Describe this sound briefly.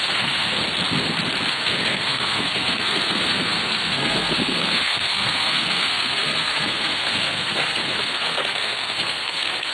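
Wheels of a dog-drawn cart rolling over a dirt track covered in fallen leaves: a steady rustling, crunching noise.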